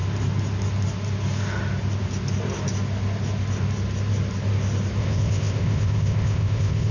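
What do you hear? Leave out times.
Wooden graphite pencil scratching across paper in repeated shading strokes, over a steady low hum.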